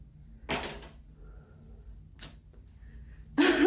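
Two short rustles of hair being handled with a rat-tail comb, about a second in and again halfway through, then a sharp voiced gasp near the end.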